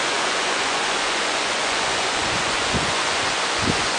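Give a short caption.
Steady rushing of a mountain river's water, an even hiss with no change.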